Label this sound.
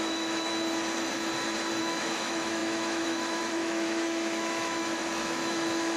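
blender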